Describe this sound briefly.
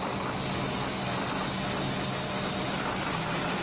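Large diesel generator-set engine running steadily, a constant loud machine hum with no change in speed.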